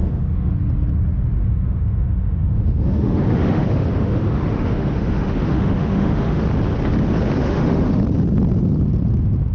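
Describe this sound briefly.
Cars driving at highway speed, heard as a loud, steady low rumble with wind rushing on the microphone.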